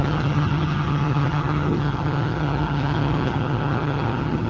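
KTM dirt bike engine running at steady trail-riding revs, dipping slightly in pitch about two seconds in.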